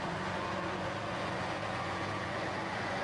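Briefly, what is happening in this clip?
Classic lorries driving past one after another, their diesel engines running steadily.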